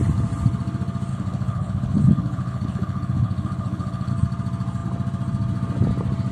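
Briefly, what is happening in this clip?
Lifan 150cc single-cylinder four-stroke fuel-injected engine of a cab trike idling steadily.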